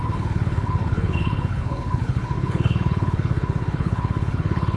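Motorcycle engine running at low speed in slow traffic, heard close up with a fast, even pulsing. A faint high beep repeats about twice a second behind it.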